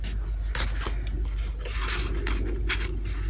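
Tarot cards being handled: a couple of sharp card clicks about half a second in, a brief scraping rustle of card sliding against card, then a few more clicks, all faint.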